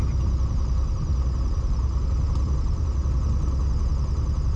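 Aircraft engine and airframe noise: a loud, steady low drone with a constant high whine on top.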